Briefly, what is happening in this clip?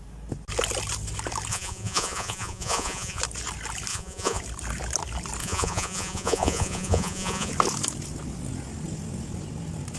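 Dry red dirt crumbling by hand from a pressed block and pouring into a tub of water: gritty crunching and trickling with many small clicks, plus sloshing and splashing.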